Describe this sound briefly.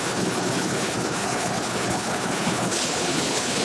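Case IH Axial-Flow 6088 combine harvester running while harvesting maize: a loud, steady rush of engine, threshing machinery and dry stalks being pulled through the corn header. The sound shifts abruptly several times.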